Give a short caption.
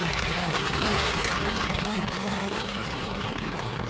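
Vega rocket's P80 solid-fuel first-stage motor thundering at liftoff and climb-out, a steady noisy roar.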